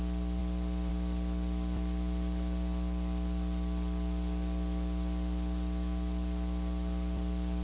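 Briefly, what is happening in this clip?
Steady electrical mains hum with a stack of overtones over a constant hiss, with no voices or room sound coming through.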